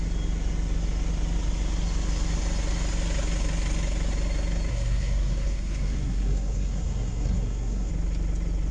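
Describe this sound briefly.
Car engine idling steadily, heard from inside the vehicle's cabin.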